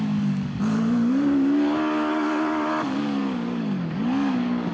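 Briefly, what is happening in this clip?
Suzuki Swift rally car's engine driven hard, revs climbing and dropping again and again through gear changes and lifts off the throttle.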